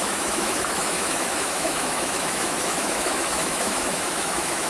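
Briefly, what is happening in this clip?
Shallow rocky stream running over stones and small rapids: a steady rush of water.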